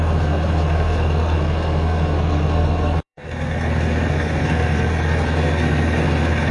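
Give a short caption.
Vintage threshing machine running steadily, driven by a long flat belt, with the drone of the engine powering it. The sound is a constant mechanical hum with a strong low drone.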